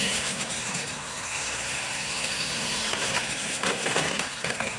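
Radio-controlled monster trucks' motors and gears whining, the pitch rising and falling as they are driven on dirt. A few knocks about four seconds in.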